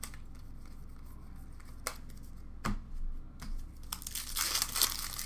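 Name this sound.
card pack wrapper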